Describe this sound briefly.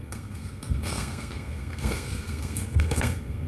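Small handling noises: scattered clicks and rustles over a low rumble.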